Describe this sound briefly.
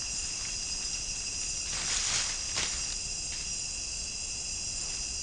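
Chorus of crickets and other insects, trilling steadily in several high-pitched layers.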